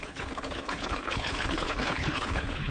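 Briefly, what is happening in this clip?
Wind rumbling on the microphone while moving along a trail, with many scattered knocks and rattles.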